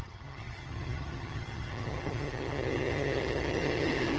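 A pair of Class 158 diesel multiple units running at the platform, the train noise growing louder from about halfway through.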